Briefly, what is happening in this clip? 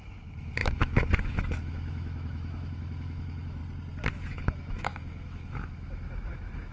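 A dune buggy driving on a beach: its engine runs steadily under wind noise on the outside-mounted camera.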